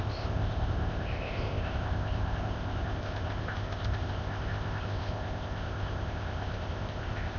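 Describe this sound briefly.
Heavy diesel engine running steadily while a Caterpillar log loader swings a log onto a loaded logging truck.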